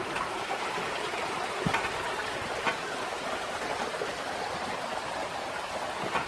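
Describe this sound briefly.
Muddy floodwater running steadily over loose stones and mud in a small stream channel, with a few sharp clicks and knocks scattered through it.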